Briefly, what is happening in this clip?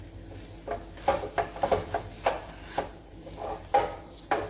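Spatula stirring and scraping a thick rice-flour dough around a stainless steel pan, in irregular knocks and scrapes against the metal as the dough is cooked until it thickens.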